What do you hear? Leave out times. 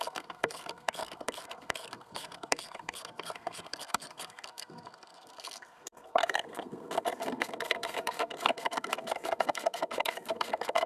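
Socket ratchet wrench clicking in long rapid runs, loosening the bolts that hold a van's passenger seat to its base.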